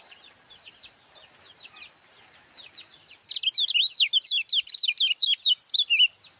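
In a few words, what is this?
white-eye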